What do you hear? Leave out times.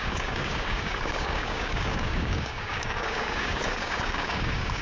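Mountain e-bike rolling fast down a rocky gravel path: continuous tyre rumble and wind noise, with rattles and sharp knocks from the bike over stones.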